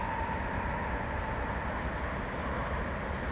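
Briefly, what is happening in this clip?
Steady low rumble of distant vehicles.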